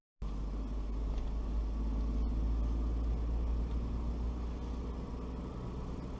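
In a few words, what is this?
car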